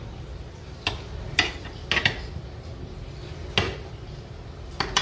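A metal utensil clinking and tapping against a metal sheet pan while a binder is spread over racks of ribs: a handful of short, sharp clinks at irregular intervals, with a quick cluster near the end.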